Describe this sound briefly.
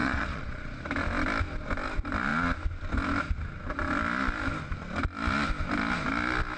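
Off-road dirt bike engine revving up and down over and over as it is ridden hard along a rutted trail, with steady wind rumble on the action camera and clatter from the bike over the bumps.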